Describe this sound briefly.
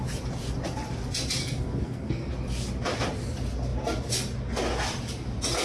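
Store ambience.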